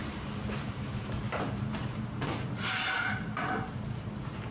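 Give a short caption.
Wooden board scraping and rubbing across a concrete floor in a few strokes.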